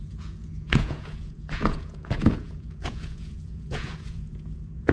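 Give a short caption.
A slotted plastic utensil stirring wet shredded cardboard and sawdust spawn in a plastic tub.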